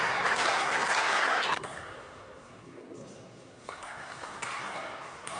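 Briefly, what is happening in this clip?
Table tennis ball pinging off bats and table during rallies, broken by two loud bursts of spectators shouting and clapping.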